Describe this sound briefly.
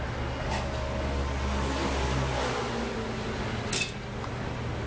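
Steady low rumble of road traffic.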